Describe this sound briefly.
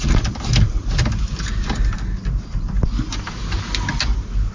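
Scattered sharp metallic clicks and ticks of a hand screwdriver with a bit adapter undoing the four hex bolts that hold a car head unit in the dashboard, along with small knocks of tool and hand on the dash plastic.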